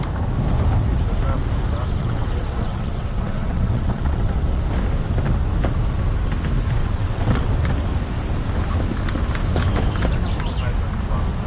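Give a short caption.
Car driving over a rough gravel track: a steady low rumble of engine and tyres, with frequent small knocks and rattles from the bumpy surface.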